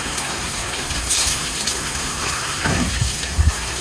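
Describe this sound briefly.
Water spraying from a hose onto a fibreglass boat being washed, a steady hiss of running water with a few short low thumps.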